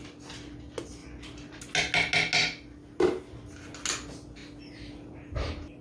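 A metal spoon scraping and clinking against a glass jar of minced garlic and a nonstick cooking pot, with scattered clicks and a quick run of sharp knocks about one and a half seconds in.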